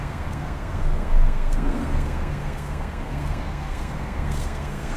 Montreal: Autoroute 40 Spaghetti Junction - Autoroute 40 Spaghetti Junction
equipment used: M-Audio Microtrack Stereo Cardoid Mic
I walked around the overpass, taking note of the traffic, the drops of water from overhead, and the majestic pigeons.
QC, Canada